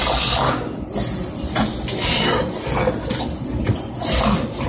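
Heavy, hissing breaths from a man lying unresponsive after a seizure, one roughly every two seconds: laboured breathing of the post-seizure state.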